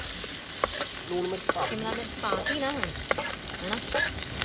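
Chopped capsicum and ginger frying in oil in a steel kadhai, sizzling steadily. A metal spoon stirring against the pan gives irregular scrapes and taps.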